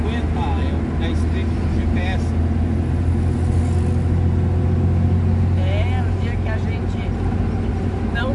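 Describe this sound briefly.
Truck engine heard from inside the cab while driving.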